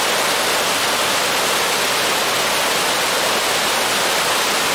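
Rearguard Falls on the Fraser River, white water pouring over rock: a steady, unbroken rush, stronger in the hiss than in the low rumble.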